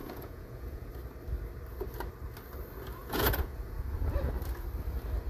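VHS cassette pushed into a front-loading VCR: small plastic clicks as it slides into the slot, then one loud clunk about three and a half seconds in as the loading mechanism takes the tape in and seats it, over a low handling rumble.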